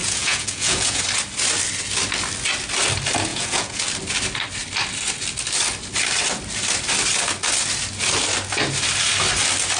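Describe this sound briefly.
Plastic wrapping and paper crinkling and crackling in irregular bursts as a wrapped wooden case is unwrapped by hand.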